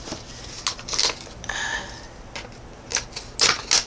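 Paper envelope and packaging tape being handled and pulled open: several short sharp crinkles and rips, with one longer scratchy rip a little under two seconds in.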